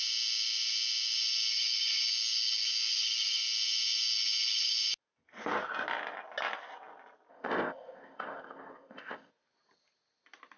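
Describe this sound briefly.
Harbor Freight mini wood lathe running steadily with a wooden file-handle blank spinning on it, a high, even whir with no bass.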